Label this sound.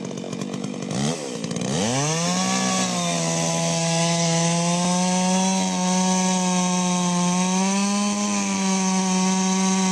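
chainsaw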